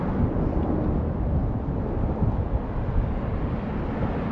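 Wind rumbling and buffeting on the microphone of a camera carried on a moving bicycle, a steady loud roar with road traffic underneath.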